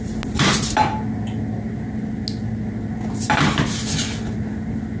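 Frying pan knocking and scraping against a glass-top electric stove as it is set on the burner: a sharp click, then a few knocks.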